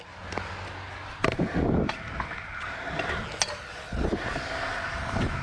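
Stunt scooter's wheels rolling on smooth concrete: a steady low rumble with a hum, broken by several sharp clicks and knocks from the deck and bars.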